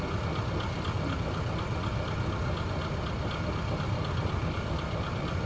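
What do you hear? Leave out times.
Diesel railcar engine idling steadily while the train stands at the platform, heard from inside the driver's cab.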